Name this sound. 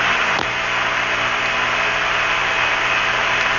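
radio static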